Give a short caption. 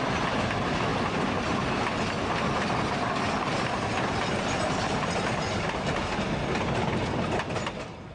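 Narrow-gauge freight train behind East Broad Top's Baldwin 2-8-2 Mikado steam locomotive No. 15 passing close: a boxcar and a string of empty steel coal hoppers roll by, their wheels clattering over the rail joints.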